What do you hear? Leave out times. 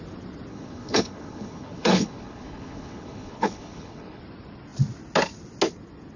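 Sharp wooden knocks of a hinged wooden chest lid being shut and handled: about six knocks.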